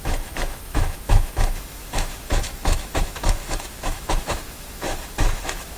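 Paintbrush tapping and dabbing oil paint onto a stretched canvas: a quick, irregular run of soft taps, about three a second.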